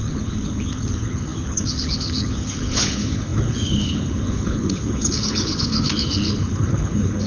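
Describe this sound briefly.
Lakeside morning ambience: birds chirping in short, repeated calls, over a steady low rumble and a thin steady high drone, with a few sharp clicks.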